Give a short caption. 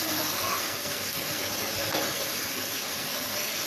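Several electric table and pedestal fans running together: a steady rush of air with a faint motor hum, broken by a few sharp clicks.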